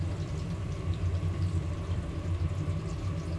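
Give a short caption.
Steady low mechanical hum of kitchen machinery, such as a ventilation fan or motor, running evenly.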